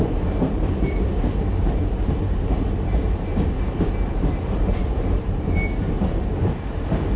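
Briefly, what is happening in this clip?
Excursion-train passenger coach rolling along the track: a steady rumble of wheels on rail heard from the coach window.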